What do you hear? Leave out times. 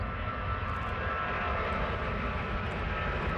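Rolling-takeoff noise from a Boeing 777-200ER's two Rolls-Royce Trent 800-series turbofans at takeoff power.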